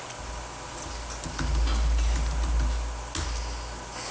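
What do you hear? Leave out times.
Laptop keyboard typing: a few sparse, faint key clicks as a short terminal command is typed, with a low rumble now and then.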